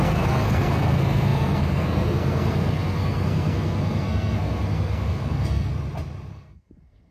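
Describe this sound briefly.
Tosa Kuroshio Railway diesel railcar running at close range, a loud steady rumble with a low hum.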